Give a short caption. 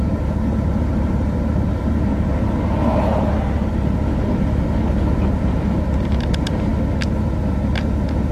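Strong wind blowing across the microphone in a steady low rumble, with highway traffic passing close by. The sound swells several times as vehicles go past.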